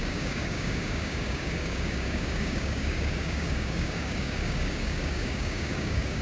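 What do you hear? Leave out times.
Wind blowing over a phone's microphone: a steady, even rush with unsteady low buffeting underneath.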